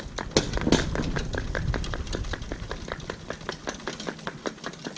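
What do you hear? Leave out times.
Pony's hooves clip-clopping in a steady rhythm on a tarmac road as it pulls a light cart.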